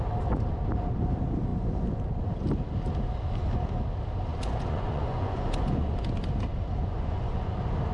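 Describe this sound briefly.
Wind noise on the microphone over a steady low rumble of road noise from a bike in motion.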